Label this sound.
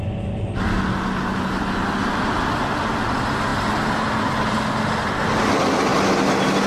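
tractor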